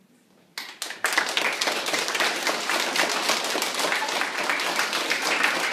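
An audience clapping, starting about half a second in and going on as dense, steady applause.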